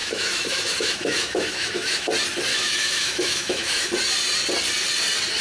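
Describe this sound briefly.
LEGO Mindstorms NXT line-following robot driving: its servo motors and gear trains whirring steadily, swelling and easing slightly as it steers along the line, with scattered soft clicks and knocks.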